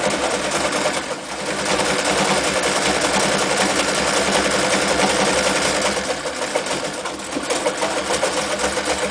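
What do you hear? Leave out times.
Janome New Home 552 electric sewing machine running steadily as it stitches through eight layers of denim, with short slowdowns.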